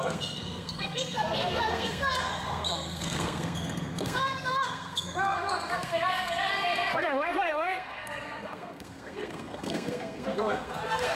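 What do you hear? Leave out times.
Basketball being bounced on a wooden indoor court, mixed with players' voices calling out, all echoing in a large hall.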